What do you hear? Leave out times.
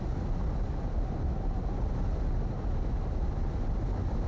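Loud, steady wind noise buffeting a wing-mounted camera's microphone as a tandem hang glider flies at speed, with a faint steady whistle running through it.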